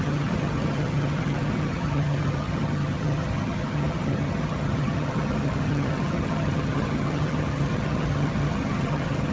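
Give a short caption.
Sightseeing cruise boat's engine droning steadily, a deep, even hum with a rushing haze over it, heard from on board.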